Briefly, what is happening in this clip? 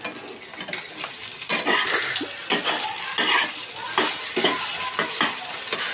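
Beaten eggs sizzling faintly in a non-stick wok.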